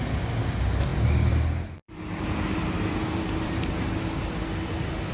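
A white Ferrari's engine running deep and loud as the car pulls away, cutting off suddenly about two seconds in. Then comes street traffic with a double-decker bus passing, giving a steady engine hum.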